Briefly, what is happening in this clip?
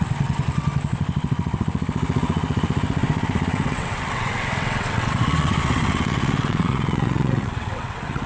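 Motorcycle and scooter engines running close by, a steady low throbbing exhaust beat.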